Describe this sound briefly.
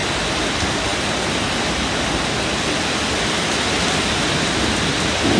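Steady rain hissing down.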